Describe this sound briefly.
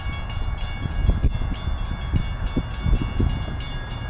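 Approaching Canadian Pacific freight train led by GE ES44AC and AC4400CW diesel locomotives: a steady low rumble with faint steady high tones above it.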